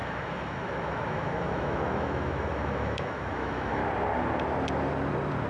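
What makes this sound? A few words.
engine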